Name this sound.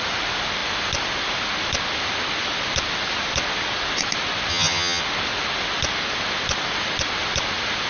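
computer mouse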